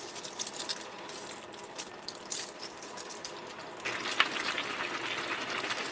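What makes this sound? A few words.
sizzling pan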